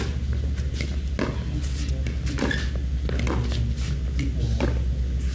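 Pickleball paddles hitting the hollow plastic ball back and forth in a rally at the net: a series of sharp pops, roughly one a second, over a faint low hum.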